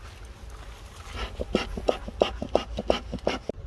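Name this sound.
bee smoker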